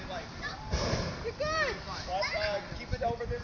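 Onlookers' excited voices: several short, high-pitched cries and exclamations that rise and fall, with a brief rush of noise about half a second in.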